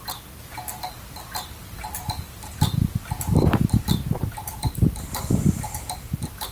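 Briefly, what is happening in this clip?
Gearless pendulum clock (Dr Woodward's design, built to John Wilding's plans) ticking faintly and evenly as its escapement beats.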